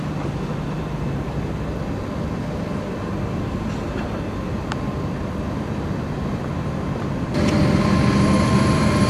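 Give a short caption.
Diesel engine of a tracked demolition excavator running steadily under load, with a steady high whine and a few scattered knocks.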